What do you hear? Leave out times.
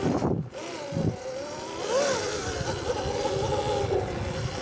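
Electric dirt bike being ridden.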